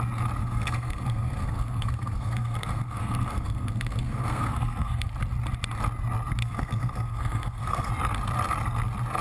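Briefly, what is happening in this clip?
Steady rumble and rattle of a bike-mounted camera on a cyclocross bike racing over sand and bumpy dirt, with many small knocks as the bike jolts.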